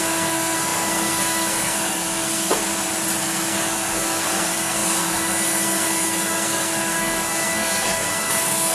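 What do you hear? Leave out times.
1988 Numatic Henry HVR200 vacuum cleaner running steadily on freshly fitted carbon brushes while its floor tool is pushed over a rug.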